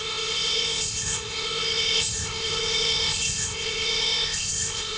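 The small electric grinding motor of a Norwood band sawmill blade sharpener running with a steady whine. It cuts off suddenly near the end.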